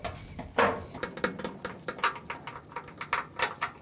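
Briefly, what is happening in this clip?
Irregular light clicks and scrapes of a Phillips screwdriver and gloved hand working against a front-load washer's sheet-metal front panel while bottom screws are taken out.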